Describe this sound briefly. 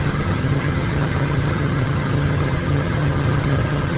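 Cessna 172's piston engine and propeller drone at steady power in flight, heard from inside the cabin: one even, unchanging hum.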